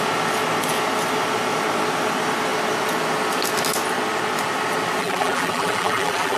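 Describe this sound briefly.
Steady hum of kitchen ventilation.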